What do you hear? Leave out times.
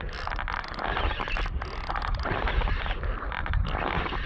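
Spinning reel cranked steadily as line is wound in after a strike, its rotor and gears making a continuous scratchy whirr, with wind rumbling on the microphone.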